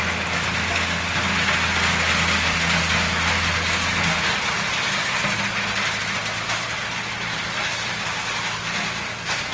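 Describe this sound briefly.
Diesel engine of a rail track maintenance machine running steadily at work on the ballast.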